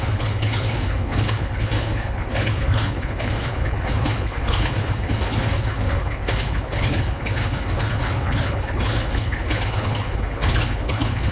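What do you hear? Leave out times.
Antique crawler tractor's engine idling steadily, running for the first time in 50 years.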